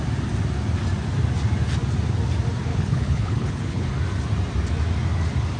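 City street ambience: a steady low traffic rumble with a few faint clicks.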